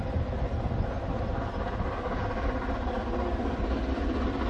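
Narrow-gauge steam locomotive approaching while still out of sight round the bend, a steady working sound that grows a little louder near the end.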